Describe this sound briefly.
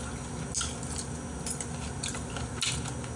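Scattered sharp clinks and taps of cutlery against dishes at a meal table, about eight in all at uneven intervals.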